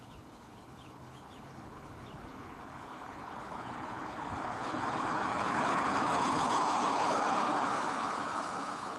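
An electric-converted 1967 MGB-GT, driven by a 3-phase AC motor with no combustion engine, passing by. Its tyre and road noise swells to a peak about six and a half seconds in, with a faint high whine at the peak, then fades as it drives away.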